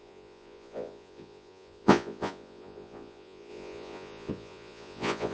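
A few sharp knocks in a quiet room: a loud one about two seconds in, a second just after it, and a few lighter ones later.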